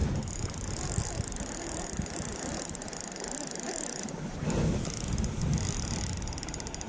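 Spinning reel working under load against a hooked lake trout: a high gear and drag whir that comes and goes, with a fast run of clicks near the end. Wind buffets the microphone throughout.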